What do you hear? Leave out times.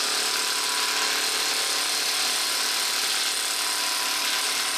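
Scattered sharp metallic clicks and knocks of tools and parts being handled.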